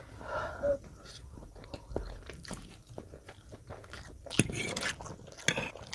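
Close-miked eating of Maggi instant noodles: wet chewing and biting, mixed with sharp clicks and scrapes of a metal fork against a foil tray, with a louder burst about four and a half seconds in.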